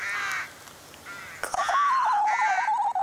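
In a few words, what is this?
crow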